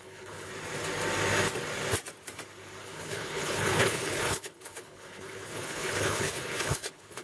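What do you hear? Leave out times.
CX-YGF eyedrop filling, plugging and capping machine running.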